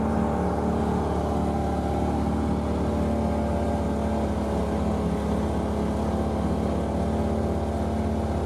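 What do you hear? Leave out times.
Tracked side-by-side's engine running at a steady speed under load as the machine drives through deep snow, heard from inside the cab.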